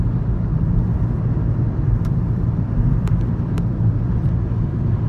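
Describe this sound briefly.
Steady road and engine noise heard from inside a moving car's cabin, a low rumble of tyres and engine.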